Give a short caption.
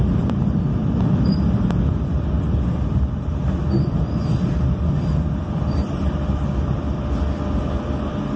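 Sheffield Supertram heard from inside the car while it is moving: a steady low rumble of running on the rails.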